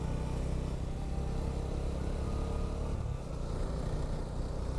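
Bajaj Dominar 250's single-cylinder engine running steadily at road speed, with wind noise on the microphone.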